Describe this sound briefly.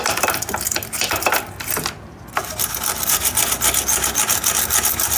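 Rapid rubbing strokes of hand-polishing the rough solder patch on a stainless-steel Supertrapp motorcycle muffler.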